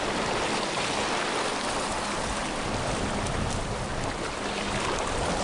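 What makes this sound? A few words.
sea waves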